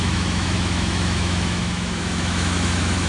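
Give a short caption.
Robinson R22 helicopter in flight: the steady, loud drone of its piston engine and rotors.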